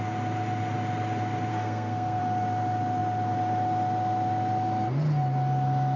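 Volvo 740 16-valve turbo engine heard from inside the cabin, running at steady revs with a thin steady whistle above it. About four and a half seconds in, the revs jump up briefly and then hold at a higher steady pitch.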